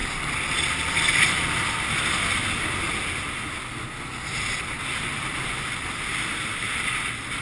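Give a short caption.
A quad (ATV) engine running while riding over a gravel track, mixed with wind noise on the microphone.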